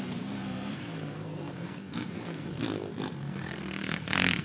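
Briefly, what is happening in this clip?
Racing ATV (sport quad) engines revving hard and shifting as the quads pass, the pitch rising and falling over and over.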